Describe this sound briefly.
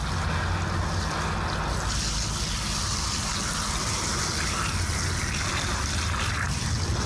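Garden hose spray nozzle spraying water over a skinned chicken carcass, the water splashing onto the carcass and a plastic truck bed liner in a steady hiss, with a steady low rumble underneath.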